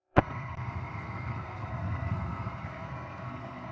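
Dead silence for a moment, then a sharp click and steady background noise with a faint low hum, the sound of a cut or gate in the recording opening onto the venue's ambience.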